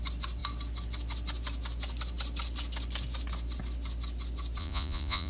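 Dry rub being shaken out of a shaker can: a quick, even run of scratchy rattling shakes, about five or six a second.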